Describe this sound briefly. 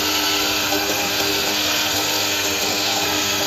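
U-UA5025 mini CNC wood lathe running, its tool shaving a spinning wooden makeup-brush handle: a steady whirring, hissing cut over a motor hum.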